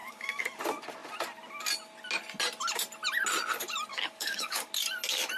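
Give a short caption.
Household items being handled: a string of irregular clicks, clinks and light knocks over a faint steady hum.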